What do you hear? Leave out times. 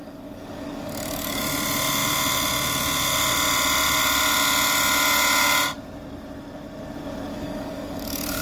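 Wood lathe running while a tool or abrasive is held against the spinning bowl blank in passes, giving a loud hissing scrape over the steady motor hum.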